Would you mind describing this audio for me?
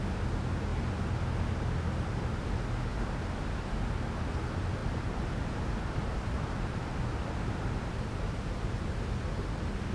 Soundscapes > Nature
Nighttime campground atmos
Nighttime ambiance recorded in the Gulpha campground, Hot Springs, AR, USA. A distant creek can be heard in the background. An Olympus LS-11 linear PCM recorder was used to record this 16-bit field audio recording.
exterior, outdoors, ambience, campground, night, atmos, creek